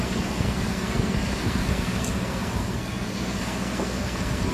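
Steady low rumble of wind buffeting the microphone aboard a sailing yacht under way in a fresh breeze, with the sea rushing past the hull.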